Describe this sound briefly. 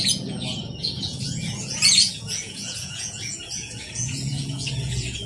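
Caged budgerigars chirping in many short, scattered high chirps over a low steady hum.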